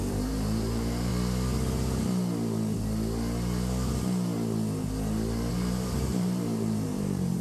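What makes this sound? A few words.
scooter exhaust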